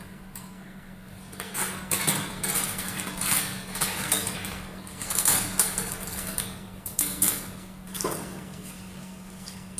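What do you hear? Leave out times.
Surgical handling noise.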